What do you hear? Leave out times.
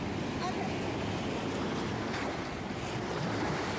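Sea surf surging and washing over shoreline rocks, a loud continuous rush of water, with a few brief high-pitched voice cries over it.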